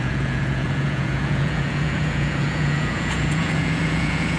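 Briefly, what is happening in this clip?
A pulling tractor's engine runs at full throttle as it drags a weight-transfer sled down the track.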